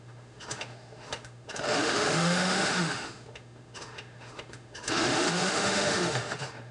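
Electric motor of an American Flyer steam locomotive, its wheels spinning free on blocks, run up twice for about a second and a half each. Each time its whine rises and then falls as the transformer's power is turned up and back down. A few clicks come just before the first run.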